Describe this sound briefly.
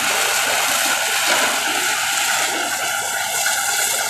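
Pressure washer spraying water, a steady hiss of spray.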